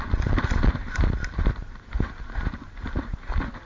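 Running footsteps in snow, close up, about three steps a second.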